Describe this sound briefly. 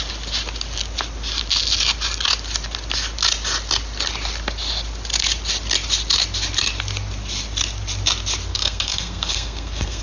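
Scissors snipping through folded black paper: several runs of short, sharp cuts with pauses between, and paper being handled.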